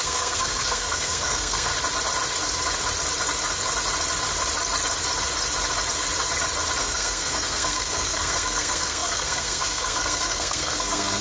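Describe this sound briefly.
Bosch Classixx 6 front-loading washing machine taking in water.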